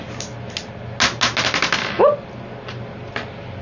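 Two dice rolled onto a paper game board on a tabletop, clattering in a quick run of clicks about a second in that come closer together and fade as the dice settle.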